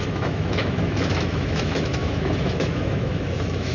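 Steady low rumble of a Ford Tioga Class C motorhome heard from inside its cab while driving slowly, with a few light clicks and rattles from the cab and coach.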